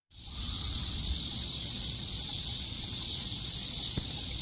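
Steady, high-pitched chorus of insects, with a low rumble underneath and a single faint click about four seconds in.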